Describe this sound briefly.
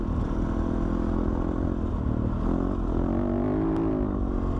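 Yamaha WR450F single-cylinder four-stroke enduro engine running at a steady pace on a forest single track.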